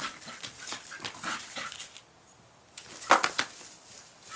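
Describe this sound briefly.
An excited dog running and playing, making short, sharp, noisy sounds in clusters.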